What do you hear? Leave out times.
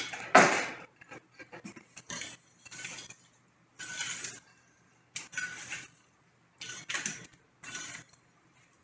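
Iron fire tool scraping and clinking against embers and a cast-iron Dutch oven's lid as hot coals are heaped on top to bake from above.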